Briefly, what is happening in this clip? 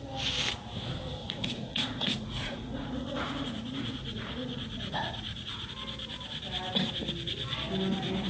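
Colour pencil rubbing across drawing paper as a patch is shaded in, with a few sharp clicks from the pencil and page being handled.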